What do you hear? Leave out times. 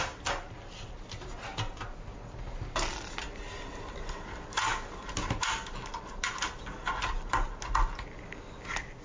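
Metal frame of a Silverstone SG13 mini-ITX PC case being handled as a cabled motherboard is fitted into it: irregular knocks, clicks and clinks of metal and plastic.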